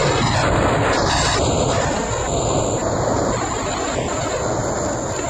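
Insects chirring in one steady, high-pitched tone, over a low rumble from the departing freight train that fades slowly.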